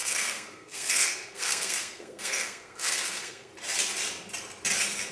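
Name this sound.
wall scraping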